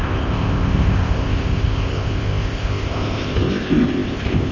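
Outdoor street ambience: a steady low rumble of passing traffic, with faint indistinct voices from the crowd.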